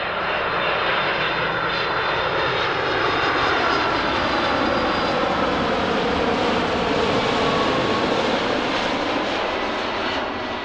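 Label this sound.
jet airliner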